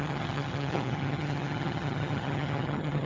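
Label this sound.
vehicle engine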